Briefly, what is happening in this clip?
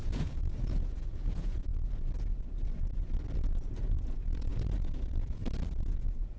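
Off-road vehicle driving over a rough dirt track: a loud, continuous low rumble of engine and tyres, broken by several sharp knocks and jolts from bumps in the track.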